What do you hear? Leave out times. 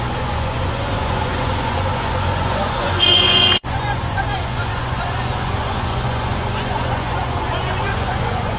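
Vehicle engines running steadily in floodwater, with people's voices and rushing noise.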